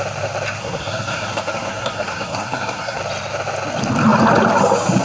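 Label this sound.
diver bubbles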